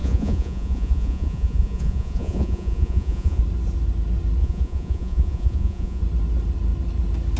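1984 Volkswagen Westfalia camper van's flat-four engine running, heard from inside the cab as a steady low rumble. A steady hum joins about two and a half seconds in and drops out near the end. The van is struggling for grip on a muddy, slippery slope.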